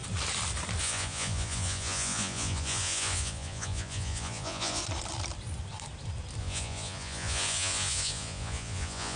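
Rustling and crackling of leaves and twigs in short swells, with a few small clicks between them, over a low steady rumble.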